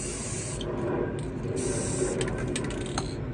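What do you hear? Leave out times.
Aerosol spray-paint can, set on its low-output setting, spraying black paint in separate bursts of hiss.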